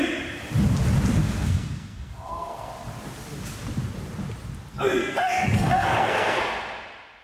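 A karate class working through a kata in a sports hall. A short shout comes just at the start, thuds of feet and snapping gi follow, and a longer loud shout comes about four and a half seconds in. The shouts ring in the hall, and it goes quiet near the end.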